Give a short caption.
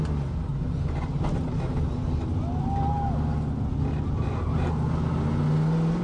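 LS V8 engine of an E36 BMW drift car revving up and down again and again through a drift run, over the noise of tyres skidding and squealing.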